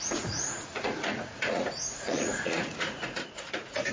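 Irregular metallic clicks and knocks from hand-tool work on the stainless steel burner assembly of an Evo circular grill. A bird twice chirps a pair of short high notes that rise and level off.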